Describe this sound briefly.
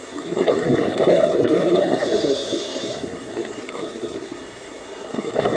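A scuba diver breathing through a regulator underwater.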